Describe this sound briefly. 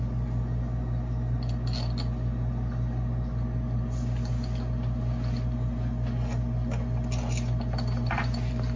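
A steady mechanical hum with several fixed low tones runs throughout.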